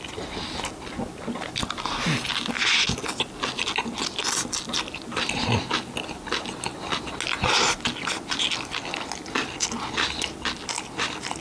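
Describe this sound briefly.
Mouth sounds of a man eating a grilled chicken burger: crunchy bites through bun and lettuce, with wet chewing and sharp lip-smacking clicks in between. A handful of louder, crunchier bites stand out above the steady chewing.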